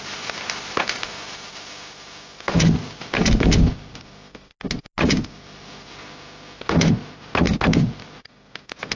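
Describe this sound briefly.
Black plastic garden border fence panels clicking and knocking against each other and the table as they are handled and fitted together. The sound comes in short clusters of clatter with quiet gaps between them.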